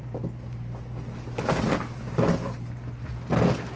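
A few soft knocks and rustles of small objects being handled and set down, over a faint steady low hum.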